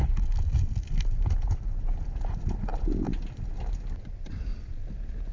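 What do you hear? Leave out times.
Muffled underwater rumble of moving water, with irregular knocks and clicks as the diver's camera bumps and scrapes among rocks while reaching for crayfish.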